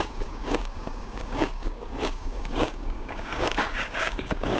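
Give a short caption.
Shaved ice crunching as it is chewed, close to a lapel microphone: a rapid, irregular run of crisp crunches.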